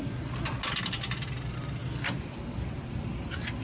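Coins clinking in a vending machine. There is a quick run of metallic clicks about a second in, a single sharp clink just past two seconds, and a couple more near the end.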